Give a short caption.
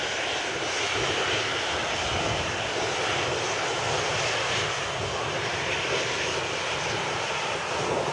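Jet airliner engines running as a Southwest Boeing 737-700 rolls along the runway.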